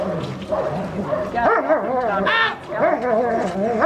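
Dobermann giving a string of short, high-pitched yips and whines, worked up during protection bite work.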